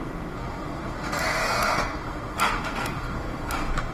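A few faint, sharp clicks of a computer mouse and keyboard over low room noise, with a short soft rush of noise about one and a half seconds in.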